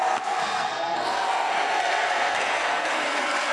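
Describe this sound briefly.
A basketball bouncing on an indoor court during live play.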